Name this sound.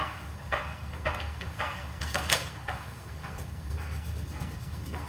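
crayon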